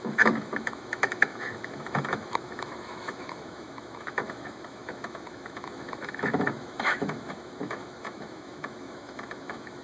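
A raccoon's claws and paws scrabbling and tapping on the window glass and a hummingbird feeder as it climbs up to lick the nectar: irregular clicks and scratches, with the busiest bursts right at the start and again about seven seconds in.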